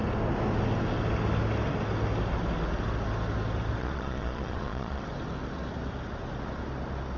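Steady low rumble of outdoor background noise with a low hum, slowly fading.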